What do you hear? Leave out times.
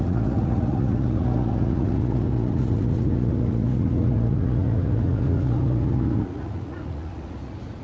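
A boat's engine running with a loud, steady low drone that does not change in pitch.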